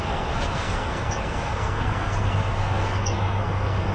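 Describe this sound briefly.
Outdoor ambience.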